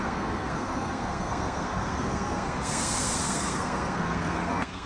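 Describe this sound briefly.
Outdoor street ambience: a steady low rumble of traffic.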